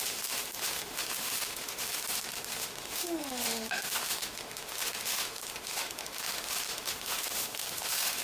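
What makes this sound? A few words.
plastic bag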